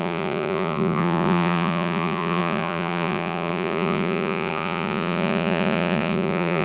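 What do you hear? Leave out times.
Lifted Toyota pickup's 22R four-cylinder engine held at high revs during a burnout, with tyres squealing against the road.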